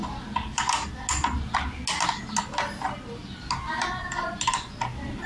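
Irregular sharp clicks and taps of a small hand tool working on a motorcycle's handlebar lever mount, metal against metal and plastic.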